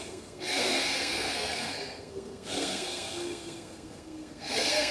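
A person breathing audibly through the nose in slow, deep yoga breaths: three faint breaths of about a second and a half each.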